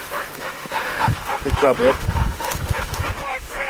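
A hunting dog panting quietly, with faint scuffing in the grass.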